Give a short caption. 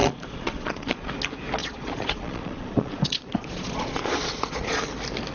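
Close-miked crunching and chewing of crispy fried chicken: repeated bites into the battered crust.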